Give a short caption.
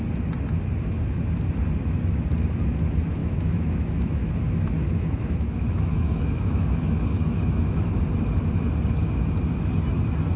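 Steady cabin roar of an Airbus A380 in its climb after takeoff, heard from a window seat over the wing: engine and airflow noise, mostly low.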